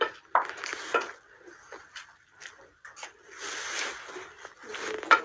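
Irregular clatter: scattered sharp clicks and knocks mixed with short bursts of rustling noise, with no speech.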